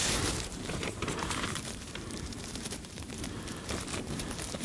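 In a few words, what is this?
leaves rustling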